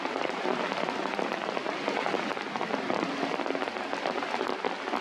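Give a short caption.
Steady heavy rain falling, a dense hiss peppered with many sharp individual drop hits.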